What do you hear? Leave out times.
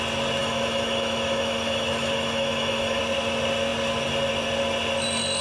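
Home-built tool grinder with a 100 mm diamond cup wheel, running steadily with a motor hum while a countersink's cutting edges are sharpened on the wheel. A higher grinding hiss comes and goes in long stretches.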